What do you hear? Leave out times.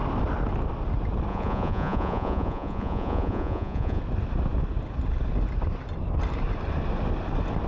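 Wind buffeting the microphone of a mountain bike descending at speed, with the tyres running over loose dirt; a steady, loud rush with no break.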